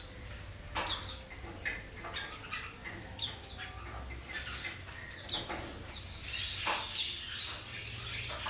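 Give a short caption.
Caged red-whiskered bulbuls calling in short, repeated chirps.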